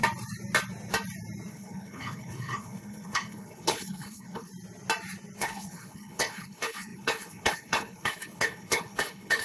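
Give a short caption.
Spatula stirring and scraping against a pan while peanuts, coriander, sesame, cumin and other whole spices roast in it.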